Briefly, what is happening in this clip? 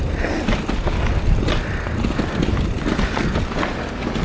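Scott Spark full-suspension mountain bike rolling down a rocky dirt trail: steady tyre rumble on dirt and stones with frequent short rattles and knocks from the bike.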